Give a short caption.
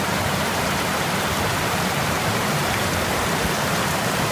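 Steady rushing of a flowing hill stream, an even wash of water noise with no break.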